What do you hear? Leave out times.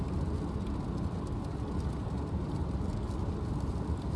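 Steady low rumble of road noise inside a car moving at highway speed: tyres and engine, unchanging throughout.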